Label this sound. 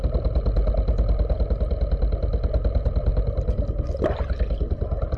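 boat engine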